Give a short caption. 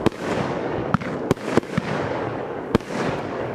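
Fireworks display: a dense, continuous barrage of aerial shell launches and bursts, many sharp bangs in quick succession over steady crackling.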